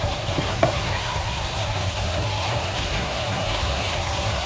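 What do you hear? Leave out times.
Tauco sauce bubbling at a simmer in a wok while a wooden spatula stirs it, with a few light taps of the spatula against the pan over a steady low hum.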